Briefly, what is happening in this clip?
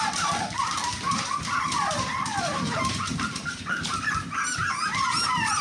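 A litter of young puppies whimpering and squealing: many short, high cries that overlap without a break, most of them falling in pitch.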